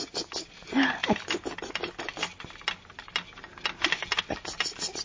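Irregular clicking and rattling, several clicks a second, as from the plastic toys hanging on a baby bouncer's toy bar being knocked about. A short voice sound comes about half a second in.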